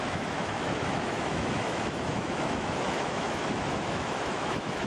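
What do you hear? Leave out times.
Rough sea surf breaking on the beach, with steady wind buffeting the microphone.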